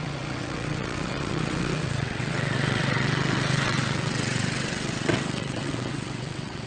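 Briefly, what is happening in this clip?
Steady high-pitched drone of insects in the trees.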